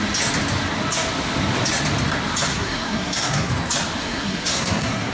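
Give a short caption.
Side seal shrink wrapper and shrink tunnel running.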